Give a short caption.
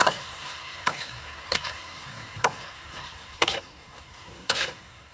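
Meat and bok choy sizzling in a steel wok as they are stir-fried, with frequent sharp clicks and scrapes of a metal spatula against the wok.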